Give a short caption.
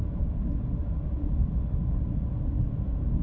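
Steady low rumble of a car driving at an even pace on a paved road, with engine and tyre noise heard from inside the cabin.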